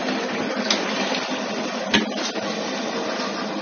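Hot oil sizzling steadily in an iron kadai as chakli fry in it, with two faint clicks, about a second and two seconds in.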